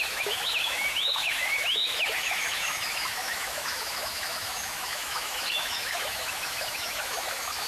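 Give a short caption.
Forest ambience.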